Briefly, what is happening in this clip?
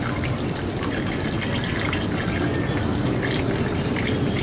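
Water poured from a plastic jug into a metal wok, a steady trickle splashing into the water already in the pan.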